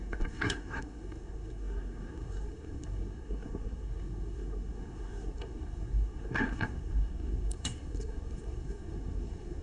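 A glass mug clinks sharply against the table about half a second in, then is drunk from quietly. It knocks back down onto the table with two or three more clinks around six and a half to seven and a half seconds in. A faint steady hum runs underneath.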